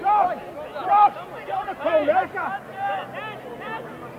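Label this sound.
shouting voices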